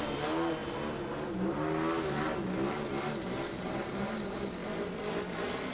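Engine of a radio-controlled aerobatic model plane flying overhead, its pitch repeatedly rising and falling as it is throttled and flown through manoeuvres.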